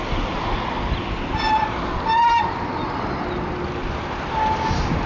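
Street traffic noise from passing cars, with two short high-pitched tones about one and a half seconds in and a fainter one near the end.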